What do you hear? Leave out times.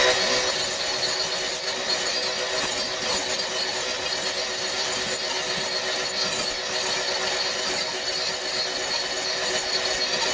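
Table saw running steadily.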